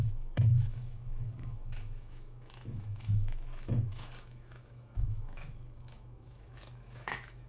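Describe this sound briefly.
Trading card packs and cards being handled by hand: foil wrappers crinkling and a run of sharp, irregular snips and clicks.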